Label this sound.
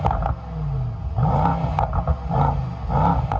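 car engine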